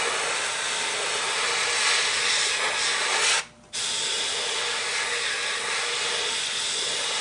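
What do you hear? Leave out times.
Airbrush spraying paint.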